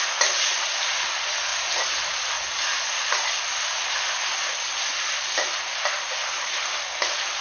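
Ground chili, shallot, garlic and shrimp-paste spice paste sizzling in hot oil in a wok, with a steady hiss. A metal spatula scrapes and taps against the pan every second or so as the paste is stir-fried.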